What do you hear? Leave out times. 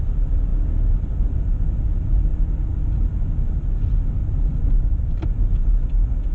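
Car driving along a road.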